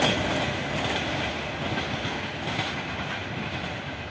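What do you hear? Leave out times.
Freight train wagons, pipe-loaded flatcars and gondola cars, rolling past close by: steel wheels clattering over the rail joints in a dense, loud rumble.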